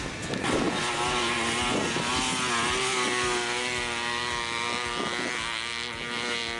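Dirt bike engine held at high revs under full throttle, its pitch wavering slightly, then cutting off abruptly about six and a half seconds in.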